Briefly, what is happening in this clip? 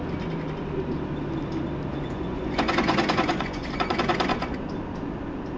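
Onboard running sound of a Hino PDG-KV234N2 (Blue Ribbon II) city bus: the diesel engine drones steadily, its pitch shifting as the bus changes speed. Several short bursts of rapid rattling clatter come through.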